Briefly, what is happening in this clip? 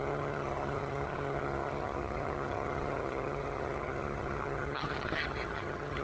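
Boat's outboard motor running steadily at cruising speed.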